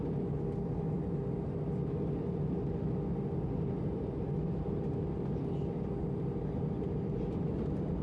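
Steady cabin drone of an Airbus A319-112 in flight, its CFM56 jet engines and rushing airflow heard from a window seat inside the cabin, with a steady hum tone running through the noise.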